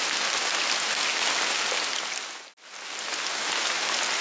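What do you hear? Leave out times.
Steady rain: a dense, even hiss of falling drops with fine ticks of single drops.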